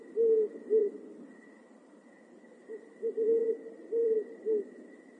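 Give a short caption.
Owl hooting.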